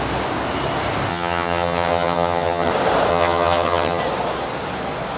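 Road traffic noise: the steady rush of a vehicle passing on a nearby road, swelling about two seconds in, peaking near the middle and then fading.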